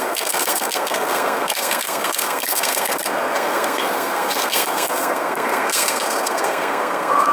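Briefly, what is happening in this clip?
Split bamboo strips clicking and snapping against each other in quick, irregular runs as a basket is woven by hand, over a steady background rush.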